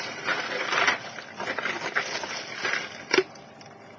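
Plastic Lego baseplates being handled and shuffled: scattered rustling and scraping, with one sharp click a little before the end.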